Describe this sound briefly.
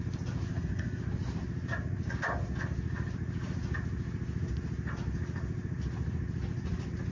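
A steady low machine hum.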